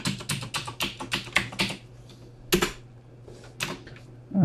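Computer keyboard typing: a quick run of keystrokes as a password is entered for about two seconds, then two single clicks about a second apart.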